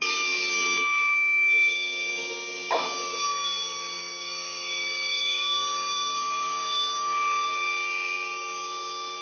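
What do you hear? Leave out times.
AmeriDeck SuperDeck 3 hydraulic loading system's pump motor running with a steady whine while the deck is powered down to the ground.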